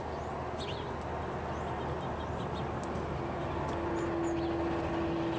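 A distant engine hum that grows gradually louder, with a steady droning tone coming in about three and a half seconds in. Faint, short bird chirps sound now and then over it.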